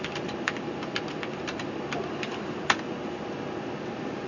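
Keystrokes on a computer keyboard as a short DOS command is typed: a quick run of clicks, ending in one harder key press about three seconds in, over a steady background hum.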